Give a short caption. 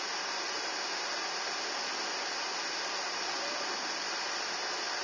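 Steady, even hiss inside a car moving slowly in traffic, strongest in the upper range, with no engine note standing out.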